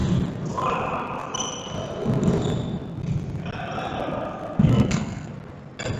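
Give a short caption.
Futsal ball being kicked and bouncing on a sports-hall floor during play.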